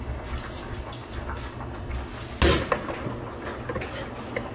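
Pop-up toaster finishing its cycle: the spring-loaded carriage releases and the toast pops up with one sharp click about two seconds in, followed by a fainter click.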